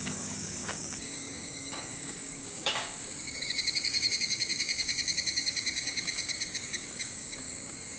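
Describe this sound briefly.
Steady high-pitched chorus of summer insects.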